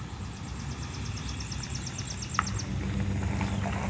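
A small bird sings a rapid trill of high, evenly spaced notes that stops about two and a half seconds in, over a steady low rumble that grows a little louder near the end.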